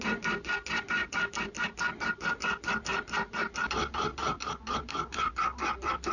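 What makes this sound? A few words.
metal file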